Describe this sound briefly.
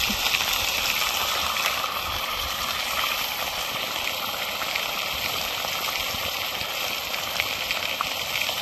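Meat patties sizzling in hot fat in a wide black pan over a wood fire.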